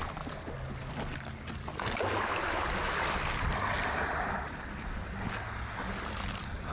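Wind buffeting the microphone over small waves washing on the beach, with one sharp click about two seconds in.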